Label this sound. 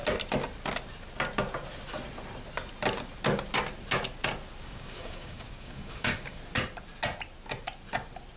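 toy figurine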